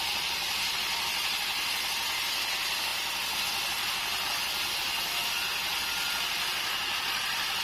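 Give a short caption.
Band sawmill running steadily as its blade saws wadang (bayur) timber, with a constant high whine over the machine's hum.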